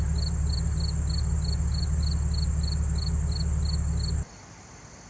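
Insects chirping in an even rhythm, about three chirps a second, with a steady high trill, over a loud steady low hum that cuts off suddenly about four and a half seconds in, leaving only the fainter insect trill.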